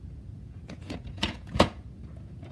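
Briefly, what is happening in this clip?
Plastic DVD cases handled and swapped by hand: rattling and light taps.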